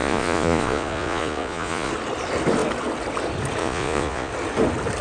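Water lapping and splashing around a small rowed river boat, swelling about every two seconds, with wind rumbling on the microphone.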